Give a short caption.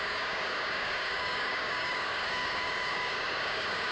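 Radio static: a steady, even hiss with faint whistling tones in it.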